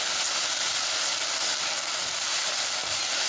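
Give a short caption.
Sugar caramelizing in a clay pot, stirred with chopsticks that click lightly against the pot.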